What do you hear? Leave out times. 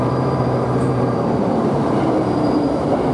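Diesel railcar running between stations, heard from inside the passenger cabin: a steady engine drone with a higher whine.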